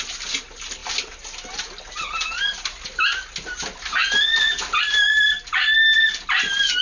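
Siberian husky puppy splashing and pawing in a steel pot of water, then whining in a string of high, wavering calls from about two seconds in, longer and louder near the end.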